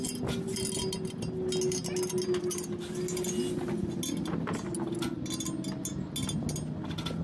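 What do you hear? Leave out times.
Ratchet spanner clicking and steel clinking as the bolts on a steel barrier post's base plate are turned. Under it a vehicle engine runs steadily.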